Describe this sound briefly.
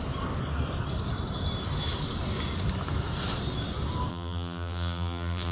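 Outdoor ambience: a steady low rumble with faint, high bird trills and chirps over it.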